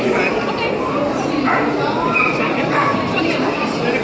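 Dogs yipping and barking in short bursts over a steady hum of crowd chatter.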